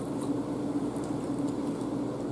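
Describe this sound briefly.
Close-up mouth sounds of a person eating chicken wings by hand: scattered wet smacks, sucks and clicks as she chews and sucks meat off the bone, over a steady low hum.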